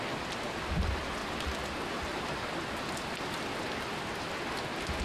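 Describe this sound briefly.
Heavy hurricane rain pouring down steadily on a roof and porch screen enclosure, an even hiss.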